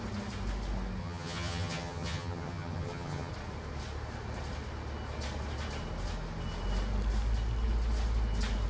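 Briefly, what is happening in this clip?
Alexander Dennis Enviro500 MMC double-decker bus under way, heard from inside the upper deck: a steady low diesel rumble whose engine note shifts up and down, with road noise and frequent short rattling clicks.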